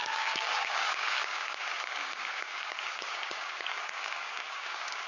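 Audience applauding, with a few sharp individual claps standing out above the rest; the applause slowly dies down toward the end.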